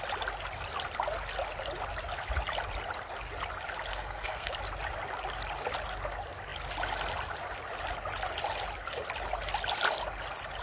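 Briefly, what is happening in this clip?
Shallow river water rippling and lapping steadily over the stones at the bank of a fast spring-runoff river.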